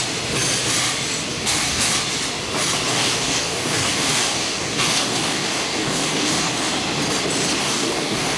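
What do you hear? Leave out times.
Electric locomotive hauling a long container freight train through at speed without stopping.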